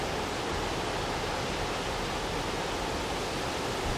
stormy late afternoon, wind blows through trees
the city, the country & me: june 13, 2015
Workum, Netherlands, 13 June, ~18:00